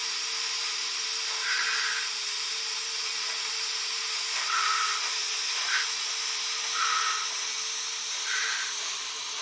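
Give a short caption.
Standing HO scale DRG Class 78 steam locomotive model (ESU 31183) with its steam sound and smoke generator running: a steady steam hiss over a low hum.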